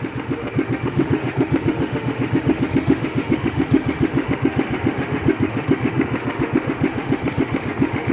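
Small fishing bangka's engine running steadily, a rapid, even chugging.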